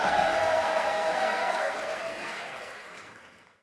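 Audience applauding at the end of a live band's set, fading steadily away to silence about three and a half seconds in.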